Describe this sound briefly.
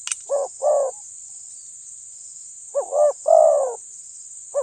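Spotted dove cooing.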